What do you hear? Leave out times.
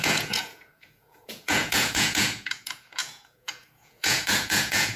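Small hammer tapping on a tool set into a broken, seized spark plug in a Hero Splendor's cylinder head to work its threads loose.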